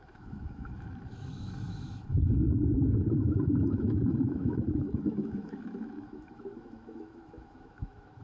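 Scuba diver breathing through a regulator underwater: a short hiss of inhalation about one and a half seconds in, then a loud, low burst of exhaled bubbles that fades over about three seconds.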